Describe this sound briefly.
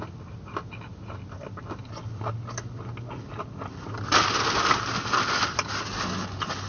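A person biting into and chewing crispy fried chicken fillets, with small crunches and wet mouth sounds.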